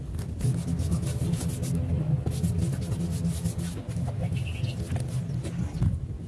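Paintbrush brushing paint onto weathered wooden fence pickets, in a run of repeated strokes that starts about half a second in and stops near the end, with one short knock just before it stops.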